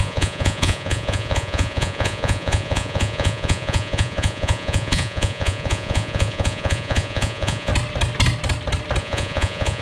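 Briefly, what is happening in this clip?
Zetor 25 two-cylinder diesel engine idling with a rapid, even knocking beat on its first run after standing some 15 years; a thin steady whine runs alongside.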